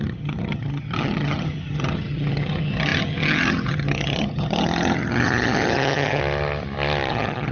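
Motorcycle engine revving: its pitch climbs steadily from about halfway through, drops sharply near the end, then climbs again.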